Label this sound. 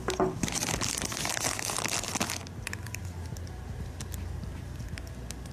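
plastic bag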